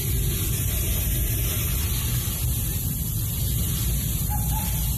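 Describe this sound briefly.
Steady outdoor background noise: a constant high hiss over a low rumble.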